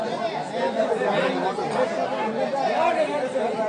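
Several men talking over one another in an indistinct babble of voices.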